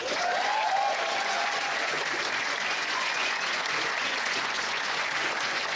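Audience applauding, breaking out suddenly and holding steady, with a couple of cheers near the start.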